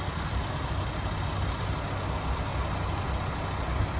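1995 Suzuki Jimny Sierra's 1.3-litre eight-valve four-cylinder engine idling steadily, with the bonnet open.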